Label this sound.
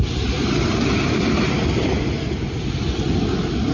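wind and surf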